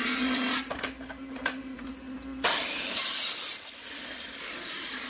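Electric power tool motor running in a woodworking shop with a steady hum and a few light knocks of wood being handled. About two and a half seconds in, a sudden burst of louder hiss lasts about a second, like a saw cutting wood, before the motor noise settles lower.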